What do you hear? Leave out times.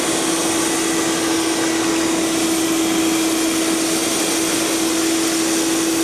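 Ruwac WS2220 Quiet Red industrial vacuum running steadily, with a constant motor hum and the hiss of air through its 2-inch metal wand and hose. Cast iron chips are drawn up the wand, so the high hiss and rattle rise and fall as the wand moves over the pile.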